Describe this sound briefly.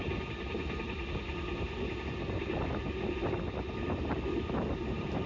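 Iarnród Éireann 201 class diesel locomotive's EMD 12-710 two-stroke V12 engine running with a steady drone.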